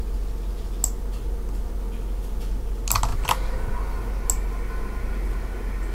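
A few faint, isolated clicks from computer keys or buttons, a quick pair about three seconds in, over a low steady hum.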